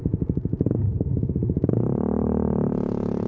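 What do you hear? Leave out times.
2022 CFMoto 300SS's single-cylinder engine running at low revs with a pulsing beat as the bike slows almost to a stop.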